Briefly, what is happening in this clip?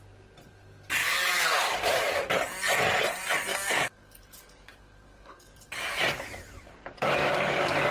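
Kitchen cooking sounds: roasted cauliflower is handled into a Moulinex Cookeo pot, with clatter and a few sharp knocks.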